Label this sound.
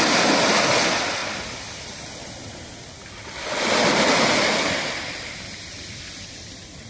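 sea waves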